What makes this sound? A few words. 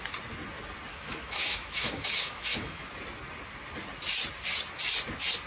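rubbing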